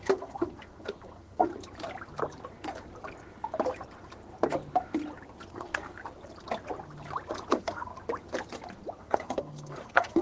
Lithuania, Dusetos, on the brewery pontoon
pontoob footbridge at the local brewery